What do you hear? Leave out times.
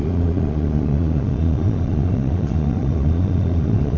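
Cabin rumble of an Airbus A330-203 on descent, heard beside its GE CF6-80E1 engine.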